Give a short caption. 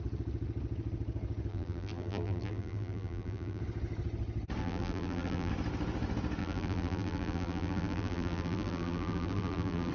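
Engines of a 1953 John Deere 40 tractor pulling a rotary cutter and a Honda 250SX three-wheeler running close by, a steady mixed engine sound.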